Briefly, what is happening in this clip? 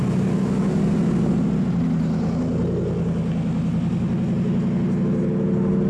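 Steady road traffic noise of cars and trucks passing through a busy intersection.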